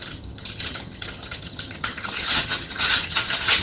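Wrapper of a Topps Match Attax trading-card pack being handled and torn open by hand: faint rustling at first, then a run of short, loud bursts in the second half.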